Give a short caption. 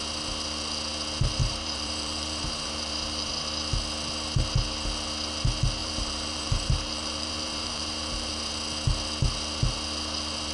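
A steady electrical hum runs under irregular dull, low thumps, often coming in quick pairs.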